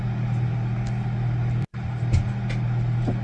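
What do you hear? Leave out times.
Steady low machine hum, with a few faint soft clicks and rustles.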